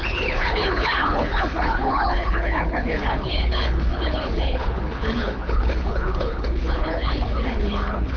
tuman, Keelung - Playing in the water
The pool area, Children play in the water, Sony PCM D50
基隆市 (Keelung City), 中華民國, 24 June 2012, ~14:00